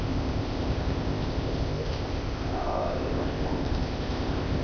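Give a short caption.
Steady low rumble of a city bus driving at speed, its engine and road noise heard from inside the cabin.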